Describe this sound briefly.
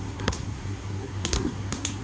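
About half a dozen sharp, irregularly spaced clicks of a computer mouse and keyboard, over a steady low hum.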